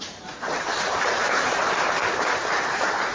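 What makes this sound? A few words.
applause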